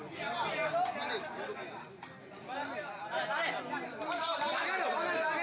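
Crowd of spectators at a sepak takraw match talking at once, the many voices growing louder toward the end. A few sharp knocks from the takraw ball being kicked come through the chatter.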